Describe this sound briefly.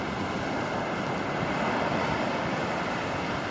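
Small surf breaking and washing up a sandy beach, a steady rushing that swells and eases, with wind on the microphone.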